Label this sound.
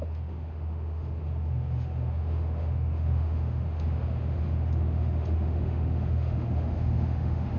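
engine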